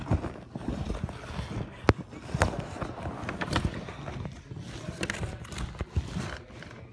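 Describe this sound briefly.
Handling noise on a phone's microphone: rubbing and rumbling with many irregular knocks and clicks.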